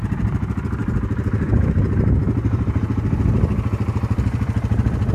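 Side-by-side UTV engine running steadily while driving along a rough dirt road, with a rapid low pulsing, a little louder from about one and a half seconds in.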